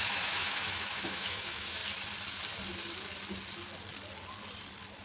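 Millet (kambu) dosa batter sizzling as it is poured onto a hot, oiled dosa griddle and spread in circles with a ladle. The hiss fades gradually.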